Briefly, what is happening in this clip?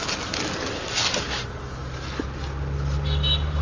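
Two sharp thumps and rustling of a plastic seat cover as someone climbs out of the back seat of a Mitsubishi ASX.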